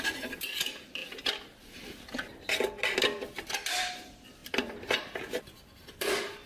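Beveled snap ring being worked into its groove above the center support inside a 4L80E transmission case: irregular metallic clinks, taps and scrapes as it is pushed and pried into place with a screwdriver, with a brief ringing clink about three and a half seconds in.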